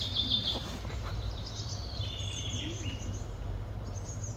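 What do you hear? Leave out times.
Wild birds chirping and trilling in short high calls over a steady low rumble.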